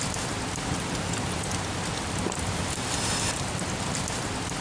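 Hardwood coals burning down in a fireplace, faintly crackling with scattered small ticks and pops.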